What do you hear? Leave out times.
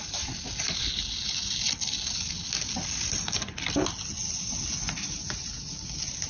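Decorative washi tape being peeled off paper by hand: a quiet, papery rustle broken by a handful of sharp crackles as the tape lifts away.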